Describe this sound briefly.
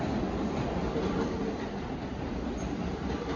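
An R46 subway train pulling into the station.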